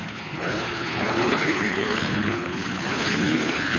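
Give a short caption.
Motocross bikes racing past, their engines revving hard with the pitch climbing and dropping again and again, in several loud surges as riders go by.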